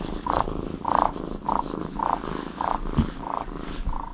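Kitten purring softly while being stroked, the purr pulsing evenly about twice a second.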